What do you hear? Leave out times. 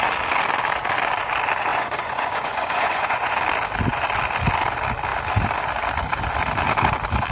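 Plastic wheels of a toy CNG auto rickshaw rolling along a rough concrete wall as it is pushed by hand, making a steady scraping rolling noise.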